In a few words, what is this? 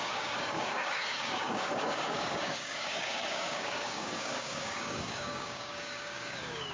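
air dryer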